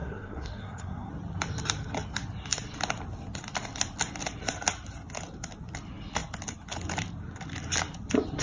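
A small plastic sachet of glitter crinkling as it is handled and snipped open with scissors: a faint, irregular run of small crackles and clicks.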